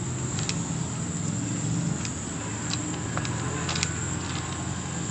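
Kitten chewing a chicken neck in a plastic food bowl: scattered sharp crunching clicks, several close together about three and a half seconds in, over a steady low hum and a thin high whine.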